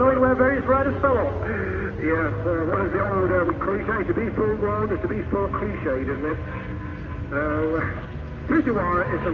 Silverstone Circuit, Towcester, UK - WSB 2003 ... Supersports ... Qualifying ...
WSB 2003 ... Supersports Qualifying ... one point stereo to mini-disk ... date correct ... time optional ...